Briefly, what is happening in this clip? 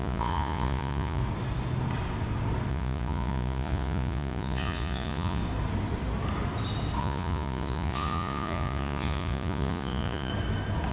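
Pickleball play: paddles hitting hard plastic balls in sharp, briefly ringing pops at irregular intervals, from this court and neighbouring ones, echoing in a large hall over a steady low hum.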